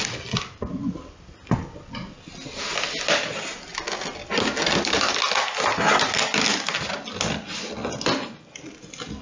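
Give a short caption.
Packing tape being picked at with fingernails and pulled off a cardboard shipping box.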